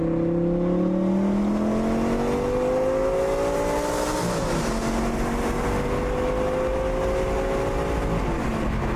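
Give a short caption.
2012 Audi R8 V10 Spyder's 5.2-litre V10 with an aftermarket exhaust: it starts up with a quick rev flare and settles into a steady idle.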